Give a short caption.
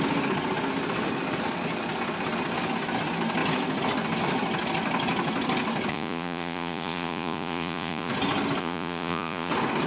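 Sonalika DI 745 tractor's diesel engine running steadily as the tractor drives along, with a fast, even beat.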